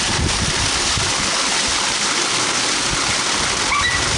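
Steady rush and splash of water pouring from a backyard pool's water feature, with a couple of short low thumps about half a second and a second in.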